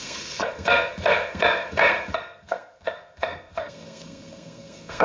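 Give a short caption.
A sequence of kitchen sounds: minced meat sizzling in an oiled wok.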